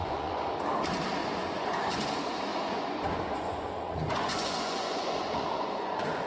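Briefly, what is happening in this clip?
Racquetball rally: the rubber ball cracking off racquets and the court walls in a string of sharp hits at irregular spacing.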